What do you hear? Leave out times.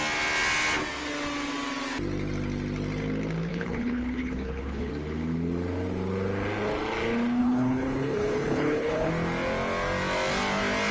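Naturally aspirated Toyota 4A-GE four-cylinder with big cams and individual throttle bodies at wide-open throttle on a chassis dyno.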